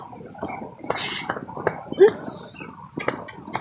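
A flock of sheep walking on a dirt track: scattered soft hoof steps and rustling, with one short, faint bleat a little past two seconds in.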